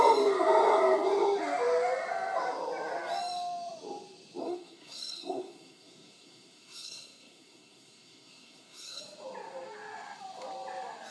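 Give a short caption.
Mantled howler monkeys howling.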